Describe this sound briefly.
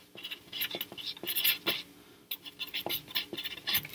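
Pencil writing on lined paper: faint, intermittent scratching in short strokes as letters and symbols are written.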